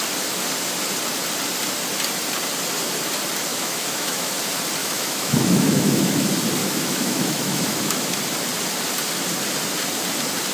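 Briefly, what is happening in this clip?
Heavy rain falling steadily.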